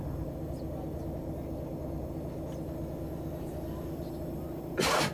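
Volvo FH500's 13-litre six-cylinder diesel idling steadily, heard from inside the cab. Near the end, a short, loud rush of noise cuts in for a fraction of a second.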